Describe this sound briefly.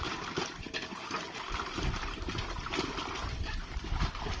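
Peeled cassava pieces being washed by hand in a metal basin of water: continuous sloshing and splashing, with frequent small knocks of the pieces against each other and the basin.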